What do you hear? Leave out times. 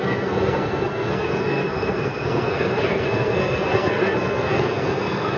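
Bombardier R142 subway train approaching through the tunnel into the station: a steady, loud rumble of wheels on rail with a thin high whine running over it.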